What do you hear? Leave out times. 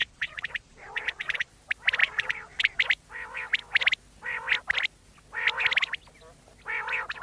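Recorded rain quail (batair) calls played as a hunting lure.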